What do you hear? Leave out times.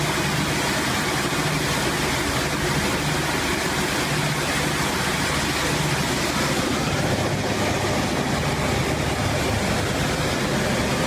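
Piston engine and propeller of a World War II-era aircraft droning steadily in flight, heard loud from inside the cabin under a heavy rush of airflow.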